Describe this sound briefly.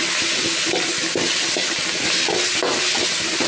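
Chopped onion, tomato and green chilli sizzling in oil in a metal kadai.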